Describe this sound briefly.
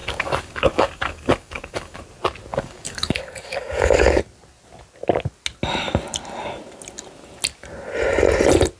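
Close-miked eating: steady crunching and chewing of kimchi and noodles, with rapid wet mouth clicks.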